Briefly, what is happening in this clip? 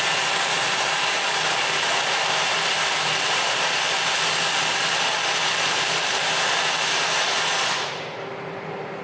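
MIG welding arc running a continuous bead on a steel I-beam.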